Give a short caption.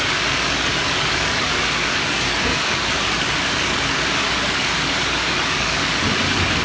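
Steady rushing roar of industrial plant machinery and moving air.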